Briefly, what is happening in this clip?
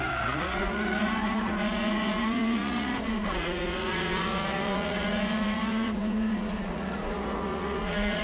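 Toyota AE86 Trueno's engine heard from inside the cabin, revving hard and climbing in pitch again and again, dropping back each time as the driver shifts or lifts for a bend.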